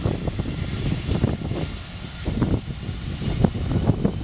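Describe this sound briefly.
Boeing 747-400 freighter's four jet engines running with a steady whine over a low rumble.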